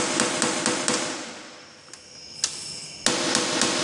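Claw hammer tapping a tight-fitting cast aluminum rivet nut down into a drilled hole in an aluminum boat deck: quick light strikes about four a second, each with a short metallic ring. The strikes stop for about two seconds in the middle and then start again.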